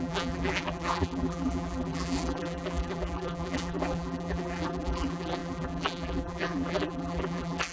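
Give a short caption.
Close-miked biting and chewing of crispy yangnyeom Korean fried chicken, with irregular crunches of the fried skin throughout, over a faint steady low hum.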